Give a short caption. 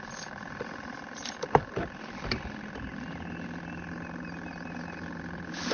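Bow-mounted electric trolling motor running with a steady high whine.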